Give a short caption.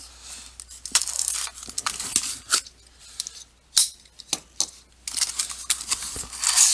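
A cardboard shipping case being opened by hand: tape tearing and cardboard scraping in irregular bursts.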